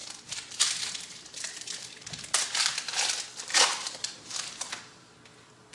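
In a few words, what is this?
card pack wrapper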